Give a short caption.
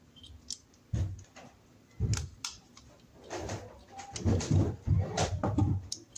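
Scattered small clicks, taps and rustles of hands working a wire into the screw terminal of a Wadsworth single-pole circuit breaker.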